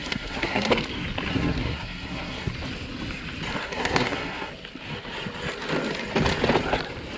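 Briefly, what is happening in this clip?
Mountain bike descending a dirt singletrack trail at speed: tyres rolling over dirt and roots, with the bike's frame and parts rattling and clattering continuously over the bumps.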